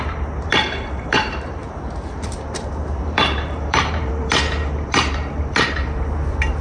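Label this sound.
pickaxe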